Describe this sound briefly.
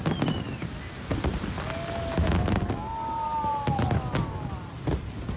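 Aerial fireworks bursting in a rapid series of sharp bangs with deep rumbling tails.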